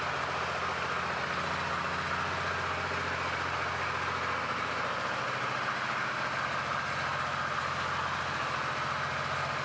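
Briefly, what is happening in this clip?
Suzuki VL800 Volusia's 805 cc V-twin engine idling steadily.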